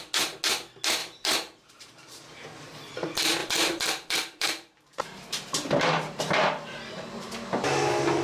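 Pneumatic nail gun firing nails into pine pallet-wood moulding: sharp shots in quick runs of four or five, about three a second, with short pauses between runs.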